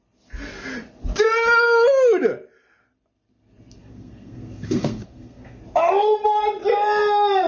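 A man's long, drawn-out, high-pitched cries of excitement, two of them, one about a second in and one about five and a half seconds in, each held on one pitch before falling away. Between them a soft rustle and a single sharp knock.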